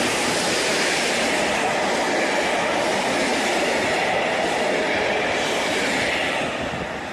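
Freight train of container and tank-container wagons rolling past close by: steady, loud wheel-and-rail noise that starts to fade about six and a half seconds in as the last wagon goes by.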